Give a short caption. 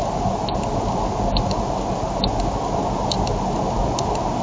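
Steady in-cabin road and engine noise of a BMW driving at speed, picked up by the windscreen-mounted dashcam's microphone.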